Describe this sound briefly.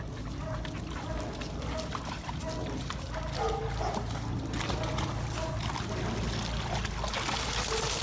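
Dogs playing and splashing through shallow water in a plastic kiddie pool and muddy puddles.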